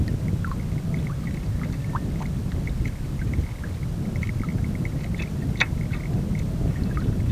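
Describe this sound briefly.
Wind rumbling on the microphone of a small sailboat under sail, with water rushing and splashing along the hull.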